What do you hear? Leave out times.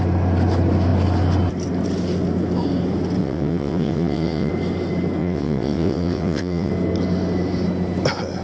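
Steady low drone of a boat's engine running.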